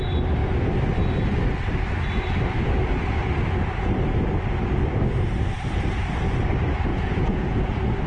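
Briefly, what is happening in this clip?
Steady wind rush buffeting the microphone of a camera mounted on a road bike, mixed with tyre and road noise, as it rides in a racing pack at about 20 mph.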